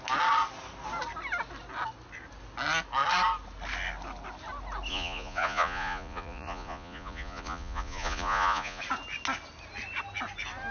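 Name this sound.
goose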